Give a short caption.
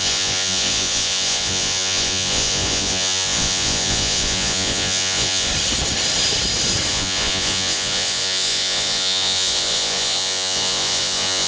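Twin-turbine rescue helicopter starting up for an emergency launch: a steady high turbine whine.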